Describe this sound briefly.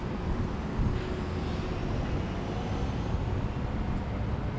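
Wind rumbling on the microphone of a moving bicycle over city street traffic.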